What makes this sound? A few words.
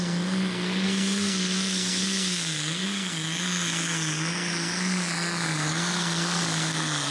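tractor engine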